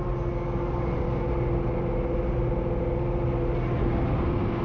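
Tractor engine running hard while pulling a heavy load, heard from inside the cab: a steady drone that holds one pitch.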